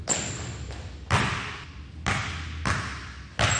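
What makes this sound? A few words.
basketball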